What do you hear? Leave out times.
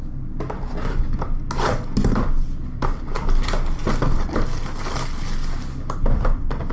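A cardboard hockey trading-card box being opened and its card packs torn open: irregular crinkling and tearing of wrappers and cardboard.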